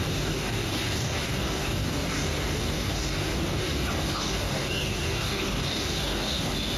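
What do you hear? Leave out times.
Birds calling: many short, high chirps and whistles from several birds, overlapping irregularly, over a steady low rumble in the background.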